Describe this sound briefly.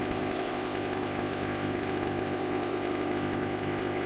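49cc two-stroke pocket bike engine, fitted with a Honda XRM110 carburetor, running under a rider at a fairly steady pitch.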